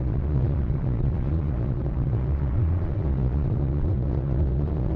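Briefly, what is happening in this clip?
Steady low rumble of wind buffeting an outdoor nest-camera microphone, with no bird calls.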